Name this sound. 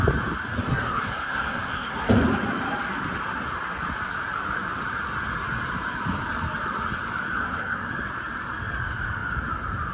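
siren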